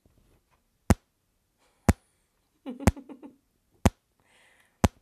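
Repeated test-pulse clicks, about one a second, reproduced through a Royer ribbon microphone, which adds a lot of low end to each click.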